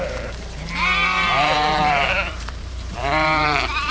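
Sheep in a moving flock bleating: a long wavering bleat about a second in, a shorter one near the three-second mark, and another starting near the end, over a steady low hum.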